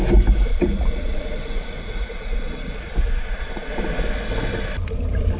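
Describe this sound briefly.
Boat motor running steadily with the boat underway, wind buffeting the microphone in gusts.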